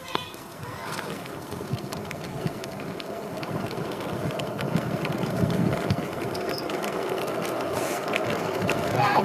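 Light footsteps on asphalt with a low outdoor rustle, growing slowly louder toward the end.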